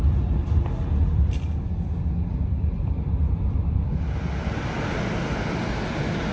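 Train running, a low steady rumble heard from inside the carriage. About four seconds in it gives way to a steady rushing roar of falling water, the Rhine Falls, heard from the station platform beside the river.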